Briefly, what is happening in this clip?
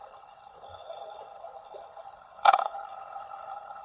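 Underwater ambience picked up by a camera below the surface.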